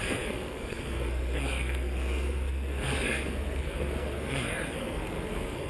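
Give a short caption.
Wind buffeting a chest-mounted action-camera microphone on a running jogger.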